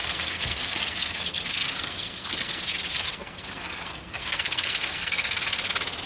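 Sandpaper of 1000 grit rubbed by hand over G2 feather-fill primer on the cab of a 1953 Ford F100 truck. It makes a steady, scratchy back-and-forth hiss, with two short breaks in the strokes near the middle.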